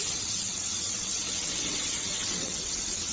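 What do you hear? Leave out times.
Industrial ultrasonic cleaning tank running: a steady high-pitched hiss from the water being agitated by the ultrasound.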